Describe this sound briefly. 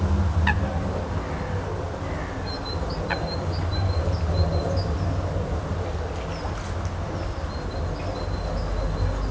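Wild birds calling.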